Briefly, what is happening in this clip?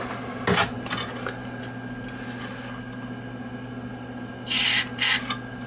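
Short hissing spurts of aerosol contact cleaner, about five, sprayed into the receiver's dirty volume and tone controls to clean them.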